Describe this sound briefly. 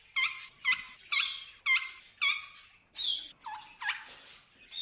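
Macaws calling.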